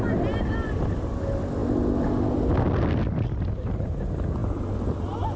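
Steady wind rush buffeting the microphone of a rider on a Mondial Turbine swinging thrill ride in motion. Riders' voices call out briefly near the start and again near the end.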